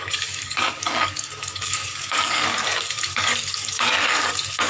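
Sliced onions dropping into hot oil and ghee in a pressure cooker and sizzling, the hiss starting about a third of a second in, with a few sharp knocks.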